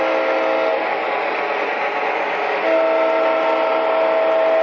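Diesel horn from the onboard sound system of an MTH O-scale Santa Fe U25B model locomotive: a short blast at the start, then a longer one held from about three seconds in.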